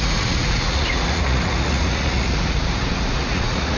Sec., Yixing Rd., Yilan City - In the Square
In the Square, Cicadas, Traffic Sound, Hot weather
Sony PCM D50+ Soundman OKM II